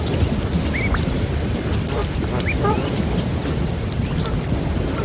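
Mallard ducks calling faintly: a handful of short, soft calls spaced through, over a low steady background rumble.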